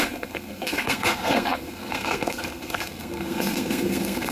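A small cardboard retail box being pried open by hand: a few sharp clicks in the first second and a half as the end flap gives, then light rustling and scraping of the cardboard.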